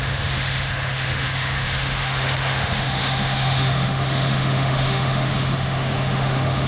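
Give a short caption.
Combine harvester running steadily while shelling corn in the field: a constant engine drone with a steady low hum.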